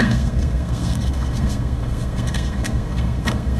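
A handful of light plastic clicks and handling rustles as a washing machine's water-level pressure switch is fitted into the control panel, over a low steady hum.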